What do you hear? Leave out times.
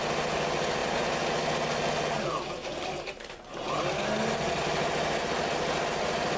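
Electric sewing machine stitching tarp in three long steady runs.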